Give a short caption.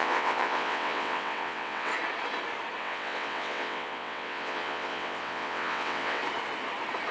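CSX freight train's high-sided cars rolling past close by: a steady rumble of steel wheels on rail, with a clickety-clack as the wheels cross rail joints.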